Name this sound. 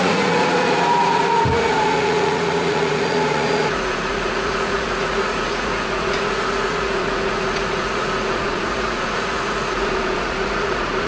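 car engine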